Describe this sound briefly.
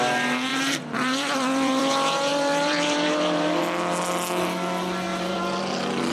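Historic racing touring cars, Ford Capri RS 3100s and Ford Escorts among them, passing at speed. Several engines overlap, their pitch climbing as they accelerate and dropping as they lift and change gear.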